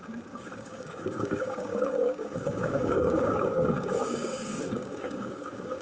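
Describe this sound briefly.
Scuba diver breathing through a regulator underwater.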